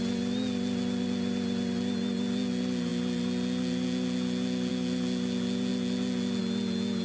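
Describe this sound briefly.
Quadcopter's electric motors and propellers droning steadily, heard up close from the onboard camera.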